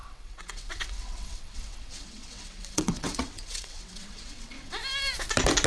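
A young goat bleats once, briefly, about five seconds in, among scattered knocks and rustling from kids moving around a plastic feed tub.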